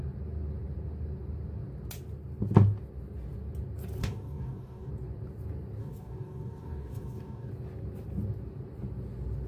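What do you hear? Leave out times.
Hands working a two-core electrical cable: a few short clicks and knocks.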